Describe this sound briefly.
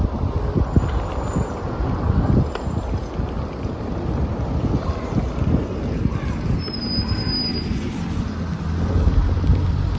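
Wind buffeting the microphone, a gusty low rumble.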